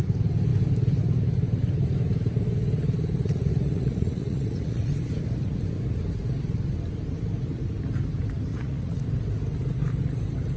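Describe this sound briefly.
A steady low engine rumble, running unbroken, with a few faint light clicks now and then.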